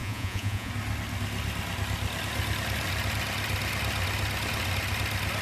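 Freshly built air-cooled Volkswagen Type 1 engine, a 2054 cc stroker with a 74 mm crank, running steadily just after its cam break-in, with the carburettor jetting not yet dialled in.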